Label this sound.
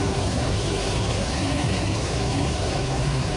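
freight train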